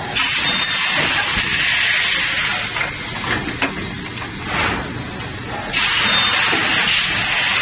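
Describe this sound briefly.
Automatic servo-driven plastic thermoforming machine cycling.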